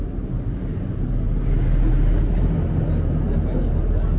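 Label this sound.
bus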